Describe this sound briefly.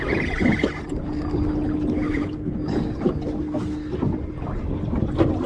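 Steady low hum of a small fishing boat's motor under wind and water noise.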